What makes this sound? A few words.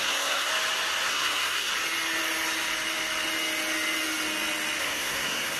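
angle grinder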